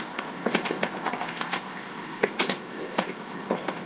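Typing on a computer keyboard: faint, irregular keystrokes as a line of text is typed.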